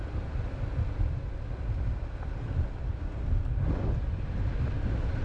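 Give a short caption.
Wind buffeting a vehicle-mounted camera's microphone over the low rumble of an off-road vehicle driving along a dirt trail. The rumble is loud and steady.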